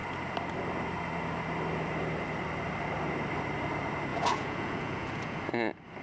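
Small plane's engine humming steadily as it comes in to land, mixed with a noisy rush. A brief voice-like sound comes about five and a half seconds in.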